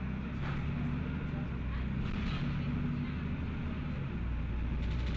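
Diesel city bus with a ZF Ecomat automatic transmission pulling in second gear, the engine running under load with a steady low hum that swells and eases a few times. Partway through, the torque-converter lock-up clutch engages in second gear, taking it from converter drive to locked drive.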